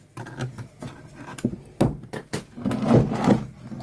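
Latch and lid of an olive-drab military spare-tube case for a GRC-9 radio being worked open by hand. Several sharp clicks and knocks, with a scraping rub about three seconds in.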